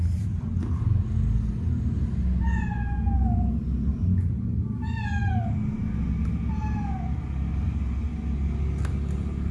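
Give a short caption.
A kitten meowing during rough play-fighting.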